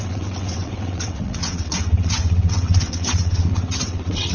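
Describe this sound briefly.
Motorcycle engine running while riding along, heard from on board.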